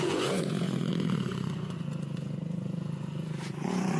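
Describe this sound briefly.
Dirt bike engine revving hard.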